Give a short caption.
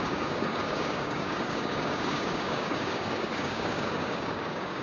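Motorcycle riding at highway speed: a steady rush of wind and road noise, with a low, steady engine hum underneath.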